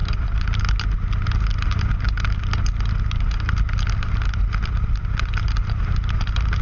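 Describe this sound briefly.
Motorcycle engine running steadily at cruising speed, with wind rushing over the camera's microphone.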